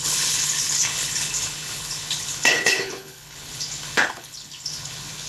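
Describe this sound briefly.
Minced garlic hitting hot cooking oil in a stainless steel pot.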